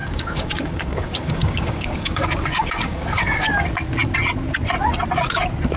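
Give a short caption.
Close-up eating sounds: wet mouth clicks and smacks while chewing ripe mango, with the plastic container handled now and then. Chickens cluck in the background, short falling calls heard several times.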